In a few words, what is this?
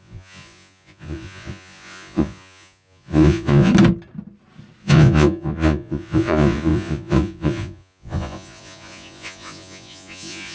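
sink faucet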